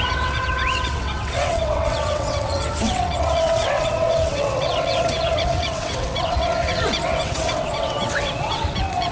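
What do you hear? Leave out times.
Wild birds calling in dry bush: a faint, busy chorus of many short chirps and whistles over lower warbling and honking calls.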